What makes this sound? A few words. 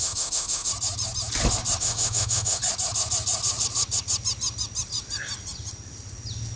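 bird chicks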